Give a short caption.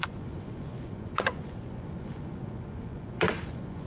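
Keys pressed on an old computer keyboard, in sharp separate clicks: a quick run of three.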